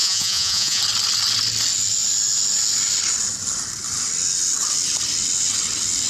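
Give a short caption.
Small electric motors of battery-powered toy train engines whirring in a steady high hiss as the engines push against each other.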